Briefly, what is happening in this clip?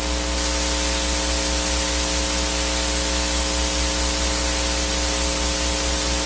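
Steady electrical mains hum with a buzz of evenly spaced overtones and a constant hiss, from the audio line of a sound or recording system.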